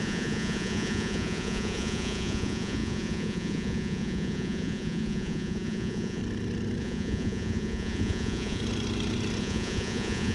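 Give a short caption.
Stearman biplane's radial engine running steadily in flight, a constant drone heard from the open cockpit with wind rushing over it.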